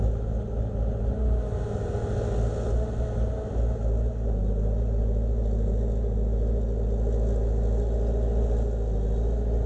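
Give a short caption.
Diesel engine of heavy earthmoving machinery running steadily close by.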